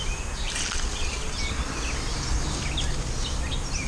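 Wild birds chirping and singing, many short high chirps overlapping, over a low rumble, with one sharp click about a second in.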